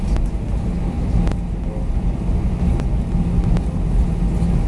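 Cabin noise of an Airbus A320-214 taxiing: a steady low rumble from the idling CFM56 engines and rolling wheels, with a faint hum and a few light clicks.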